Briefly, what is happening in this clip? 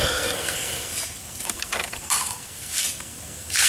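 Oil filler cap on a Ford Ranger engine being twisted off and lifted out by hand: irregular plastic clicks, rubs and scrapes.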